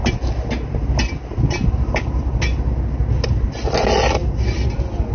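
Steel brick trowel working wet mortar on a brick course: a series of short, sharp taps and clicks as the blade meets the bricks, then a longer scrape about three and a half seconds in as mortar is spread along the top of the bricks. A low steady rumble lies beneath.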